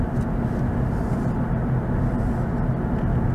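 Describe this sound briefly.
Steady road and engine noise inside a moving car's cabin: tyre rumble over a low, even hum.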